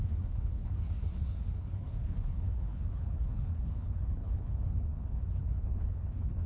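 Steady low outdoor rumble, deep and even, with a faint high chirp about a second in.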